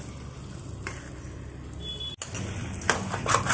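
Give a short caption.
A spoon stirring grated raw mango cooking in a pan, with a few sharp clicks and scrapes of the spoon against the pan.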